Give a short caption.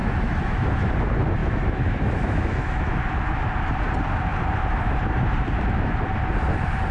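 Wind buffeting the microphone and the rolling tyre and road noise of a road bike at racing speed, steady throughout, with a faint steady hum running underneath.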